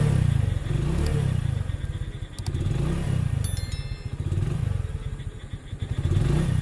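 Hero Splendor's single-cylinder motorcycle engine running, its revs rising and falling five times.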